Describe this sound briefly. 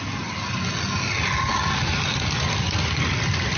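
Model trains running on the layout's track: a steady rumble of motors and wheels that swells and fades several times as trains pass near.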